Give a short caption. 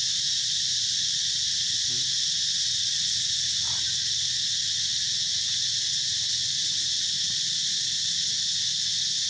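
Loud, steady chorus of insects buzzing without a break.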